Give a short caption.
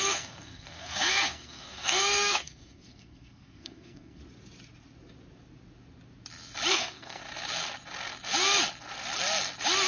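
Brushed DC motor and gearbox of a DeWalt 8V gyroscopic screwdriver running with the housing off, in a series of short spins whose pitch rises and falls as the servo-style motion control speeds it up and slows it down.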